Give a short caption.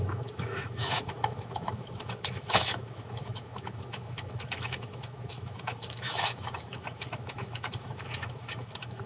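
Close-miked chewing of spicy stir-fried webfoot octopus and noodles.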